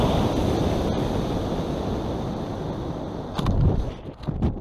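Model rocket motor burning, heard from a camera riding on the rocket: a loud, even rushing noise that slowly fades as the rocket climbs. About three seconds in it ends in a sharp crack, followed by gusty wind noise on the microphone.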